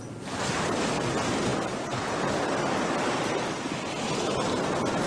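Sea waves breaking and washing, a steady rushing that swells three times, about every two seconds.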